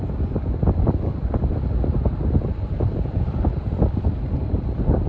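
Wind buffeting the microphone: a steady low rumble with irregular flutters.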